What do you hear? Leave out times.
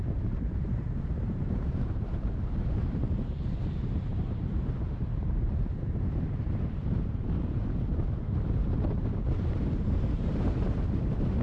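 Steady wind rumble buffeting the microphone of a camera on a moving car, mixed with the car's road noise.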